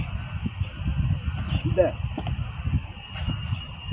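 A man speaking single words now and then, saying "there" about two seconds in, over a low, uneven rumble.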